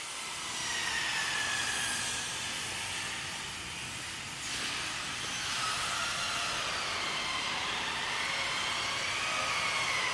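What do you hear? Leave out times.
A loud, long high-pitched squeal made of several wavering tones that slowly slide up and down, over a steady hiss.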